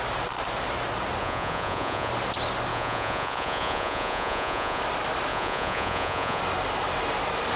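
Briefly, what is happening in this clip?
Distant diesel freight locomotive rumbling steadily as it approaches, with a few short bird calls and chirps over it.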